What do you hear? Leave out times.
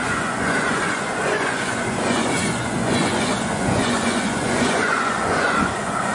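Electric locomotive, an EP09, hauling an Intercity passenger train past at speed.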